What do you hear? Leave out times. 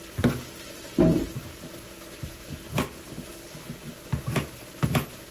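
Chef's knife chopping carrot and potato on a cutting board: a dozen or so sharp knocks at irregular spacing, some in quick pairs, over a faint steady hiss.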